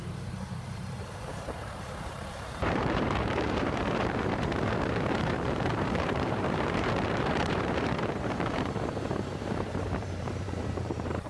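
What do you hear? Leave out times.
Car driving slowly, its engine running with a steady low hum under the tyre and road noise.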